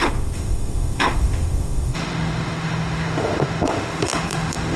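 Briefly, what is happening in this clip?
Red velvet cake batter being hand-whisked in a bowl.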